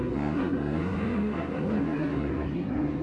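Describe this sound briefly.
Enduro dirt bike engine running under way, its revs rising and falling constantly with the throttle.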